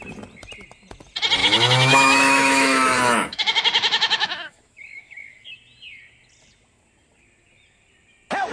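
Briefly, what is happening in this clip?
Birds chirping.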